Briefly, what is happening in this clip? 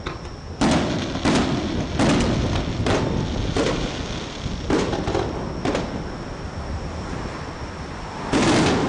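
Aerial firework shells bursting: about a dozen booms at irregular spacing, each trailing off in a lingering rumble.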